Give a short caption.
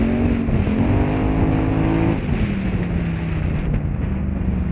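Polaris Scrambler XP1000 quad's twin-cylinder engine revving up and down hard under racing throttle.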